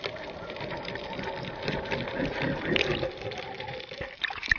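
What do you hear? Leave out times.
Underwater sound heard through a GoPro Hero 2's waterproof housing: a steady hum that drifts slightly lower, with scattered sharp clicks and knocks.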